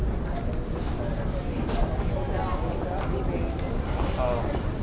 Target, Chicago, World Listening Day - Target, World Listening Day
walking past cashiers in to the store on a busy Sunday afternoon, World Listening Day, WLD, Target store
IL, USA, 18 July 2010, 14:46